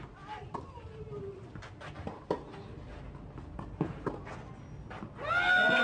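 Tennis ball hits in a rally on a clay court: sharp pops a second or so apart, the loudest about two seconds in. Near the end, a loud shout from a person's voice.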